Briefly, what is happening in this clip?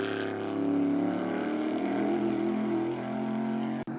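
Modified race car engines running hard around a short oval track, their pitch rising and falling as the cars come past.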